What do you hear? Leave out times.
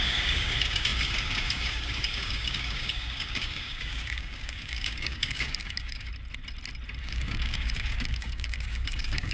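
Steel runners of a bobsled rumbling and hissing over the ice track at speed, a loud steady rush with a deep rumble underneath.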